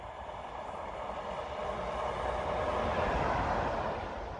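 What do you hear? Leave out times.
Class 37 diesel locomotive 37884 approaching and passing at speed.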